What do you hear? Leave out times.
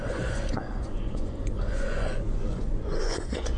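Close-up wet chewing and biting of spicy braised rabbit head, with smacking and many small clicks as the meat is torn from the bone by hand.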